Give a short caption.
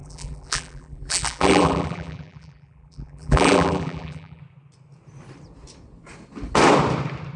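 Winchester Model 1903 semi-automatic rifle firing its .22 Winchester Automatic cartridges.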